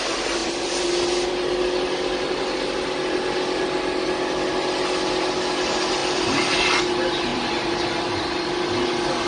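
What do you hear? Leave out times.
Kärcher Puzzi 10/1 spray extractor's vacuum motor running with a steady hum and hiss as the upholstery nozzle sucks water and dirt out of a fabric car seat. A few times the hiss swells briefly, as the nozzle is drawn across the fabric.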